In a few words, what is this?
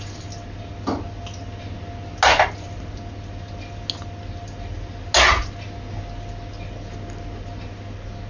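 spoon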